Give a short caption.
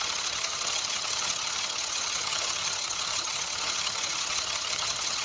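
International DT466 7.6L inline-six diesel engine running.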